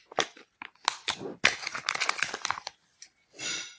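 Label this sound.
wrapper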